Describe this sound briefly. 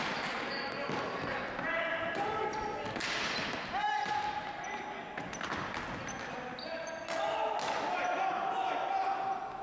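Ball hockey play in a gymnasium: the ball and sticks clack sharply and repeatedly on the hardwood floor, over players' drawn-out shouts and calls and short squeaks of sneakers, all echoing in the hall.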